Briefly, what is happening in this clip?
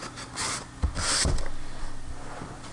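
Handling the empty pen box: a few light taps and a short rustle.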